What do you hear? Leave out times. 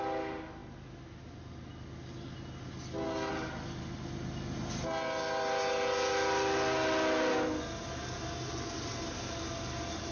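Canadian Pacific freight locomotive horn sounding the grade-crossing signal: long, long, short, long, the last blast loudest as the lead unit comes close, over the steady rumble of the train's diesel engines.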